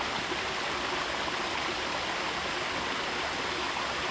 猴龍溪, 五城村, Yuchi Township - Stream sound
Stream sound, Bird sounds
Zoom H2n MS+XY
Nantou County, Yuchi Township, 華龍巷41-2號, May 2016